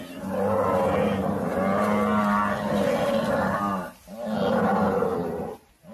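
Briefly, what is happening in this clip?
African buffalo bellowing: a run of about four long, drawn-out, moo-like calls with short breaks between them.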